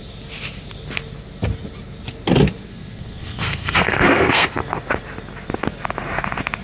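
Night insects, crickets or katydids, trilling steadily at a high pitch, heard from inside a car. Over them come a thump about two and a half seconds in, then rustling and a series of sharp clicks and knocks as things are moved around inside the car.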